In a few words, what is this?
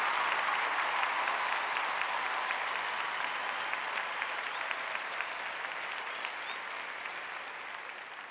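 audience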